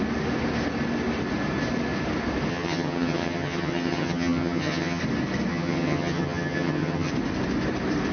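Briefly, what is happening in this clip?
Duronto Express passenger coaches rolling slowly past close by, a loud steady rumble of wheels on rail with a thin high-pitched wheel squeal running through it.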